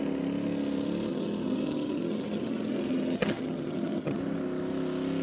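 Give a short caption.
Modified-class pulling tractor's engine running flat out under load as it drags the weight sled, the pitch wavering up and down, with a few sharp cracks along the way.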